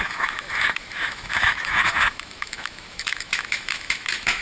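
Paintball markers firing: scattered sharp pops, some in quick runs of several shots, with rustling hiss in between.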